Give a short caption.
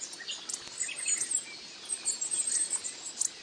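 Coppery-headed emerald hummingbird calling: an irregular, rapid run of short, sharp, high-pitched chips, over a steady high insect hum.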